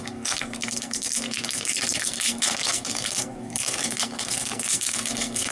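Clear plastic wrapping around a pack of AA batteries crinkling and crackling as it is torn and pried open by hand. It makes a quick run of crackles with a brief pause about three and a half seconds in.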